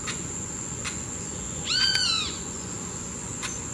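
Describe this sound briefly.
Crested oropendola calling.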